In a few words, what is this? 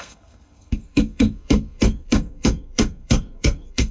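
hammer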